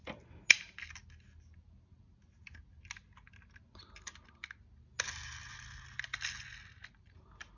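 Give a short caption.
Small diecast toy cars clicking and clattering against each other as they are handled and rummaged through in a box. Short rattling stretches alternate with single clicks and a few sharp knocks.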